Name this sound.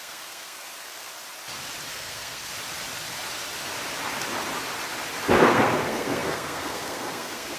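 thunder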